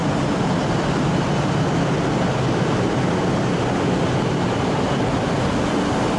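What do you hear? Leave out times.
Tohoku Shinkansen train running.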